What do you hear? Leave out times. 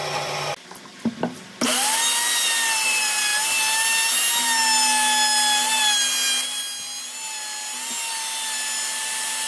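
A bandsaw running steadily with its blade cutting through a curved wooden workpiece.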